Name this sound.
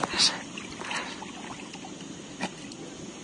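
swimming pool splash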